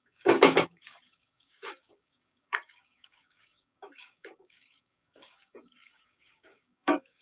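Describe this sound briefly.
Slotted spoon scraping and knocking in a pan while stirring cooked macaroni and potato curry, heard as a few short, wet scrapes.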